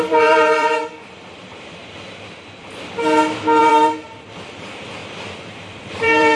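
Diesel locomotive's air horn blowing five steady multi-tone blasts in three groups: a short blast and a longer one, then two more about three and a half seconds in, and a single blast near the end. Underneath runs the steady rumble of the passing tank wagons.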